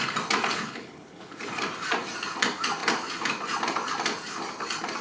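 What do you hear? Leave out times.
Butter melting and crackling in a stainless steel skillet over a high gas flame, with the pan knocking and clinking on the burner grate as it is swirled: a quick, irregular run of small pops and clicks.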